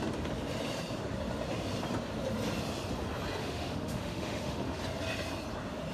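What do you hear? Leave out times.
Double-stack intermodal freight train rolling past, its cars rumbling steadily with a rhythmic clickety-clack of wheels over rail joints and a steady wheel squeal underneath.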